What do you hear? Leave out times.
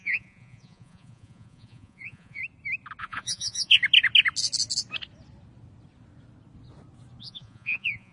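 Caged songbird singing.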